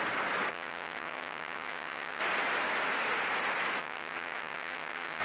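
Large theatre audience applauding steadily, a dense even clatter of many hands.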